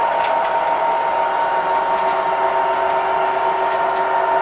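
Model train cars rolling along three-rail track: a steady mechanical whir and whine, with a couple of sharp clicks about half a second in.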